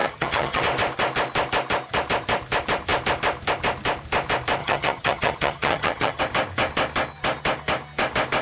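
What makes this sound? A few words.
Gatling gun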